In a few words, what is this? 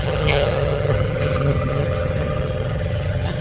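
outboard motor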